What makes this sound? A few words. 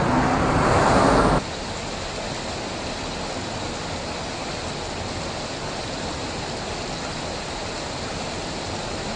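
car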